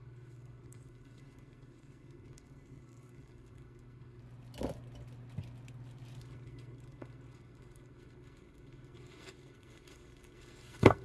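Handling noise of a cordless drill battery pack being fitted into its red plastic housing: a few small clicks about five seconds in and one louder sharp plastic click near the end, over a faint steady low hum.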